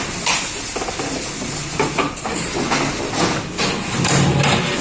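Ricoh MP C2051 colour copier powering up: a steady low machine noise with a few scattered clicks and knocks as its mechanisms start, the loudest about four seconds in.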